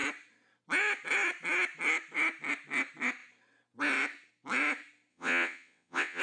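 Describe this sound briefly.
BSOD keyhole cut-down duck call blown by mouth, giving duck quacks: a few single quacks.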